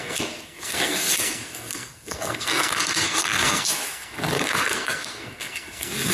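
Pages of a paperback picture book rustling and crinkling as they are handled and flipped over, in a run of uneven swishes with small sharp paper crackles.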